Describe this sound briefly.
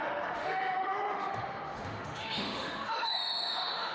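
Basketball game sound in a gymnasium: a ball dribbling on the hardwood court while players and spectators call out, the voices echoing in the hall.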